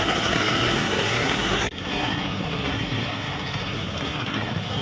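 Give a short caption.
Field audio of a steady engine running under a background of people's voices.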